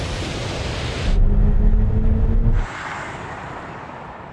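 Electric SUVs racing at speed on a drag strip: rushing tyre and wind noise with no engine note. About a second in, a loud low rumble with a steady hum takes over for about a second and a half, then gives way to a quieter rush that fades.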